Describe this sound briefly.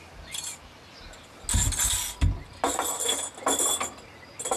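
Kitchen clatter of dishes being handled.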